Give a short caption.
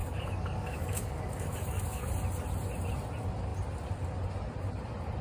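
Backyard hens giving soft, scattered calls, over a steady low rumble of wind on the microphone.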